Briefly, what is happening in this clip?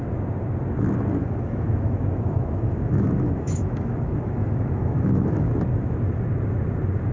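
Steady low rumble of a car driving at highway speed, heard from inside the cabin, with tyres running on wet, slushy pavement.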